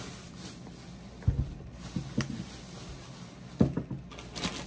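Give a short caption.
Banana-leaf wrappers crinkling and tearing as they are peeled off suman sa lihiya by hand and with a fork, with irregular sharp clicks of the fork and fingers against the takeout tray.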